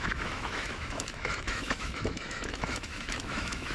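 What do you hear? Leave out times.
Mountain bike descending a dirt trail at speed: steady wind buffeting on the camera microphone, with tyres rolling over dirt and the bike rattling over bumps in many short knocks.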